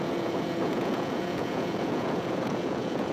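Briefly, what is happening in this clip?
Engine of an open vehicle running at steady road speed, with heavy wind rushing over the microphone.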